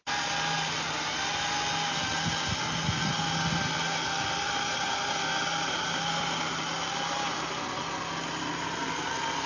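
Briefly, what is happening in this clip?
Cordless battery chainsaw cutting thin cookies off a maple log in a runtime test.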